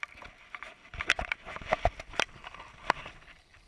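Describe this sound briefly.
A hooked fish splashing and thrashing at the water surface during the fight.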